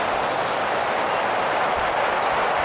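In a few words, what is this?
bird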